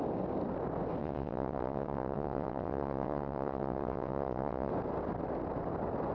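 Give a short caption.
Steady wind rush on a helmet microphone, with the 2007 Triumph America's 865cc parallel-twin engine running underneath at an even cruising speed.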